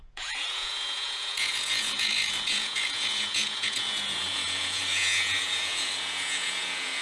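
DeWalt DCG416 20V cordless angle grinder spinning up about half a second in with a quick rising whine that settles to a steady high tone. From about one and a half seconds in, the wheel grinds into steel welds, throwing sparks, and a rough grinding noise rides over the motor's whine.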